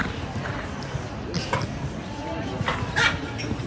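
Hoofbeats of a Holsteiner mare cantering on sand arena footing, with a few sharper sounds about one and a half and three seconds in.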